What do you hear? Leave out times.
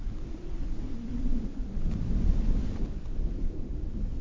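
Wind rumbling on the microphone.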